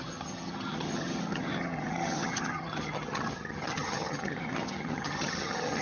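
Hand fumbling with the bonnet release under the dashboard of a 1967 Lotus Elan, with a few sharp clicks, the clearest about three and a half seconds in, as the release is worked, over a steady low hum.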